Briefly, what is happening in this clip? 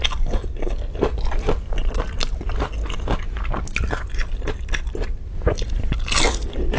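Crunching and chewing of a crisp fried vegetable spring roll (lumpia): a steady run of irregular crackles as the wrapper breaks.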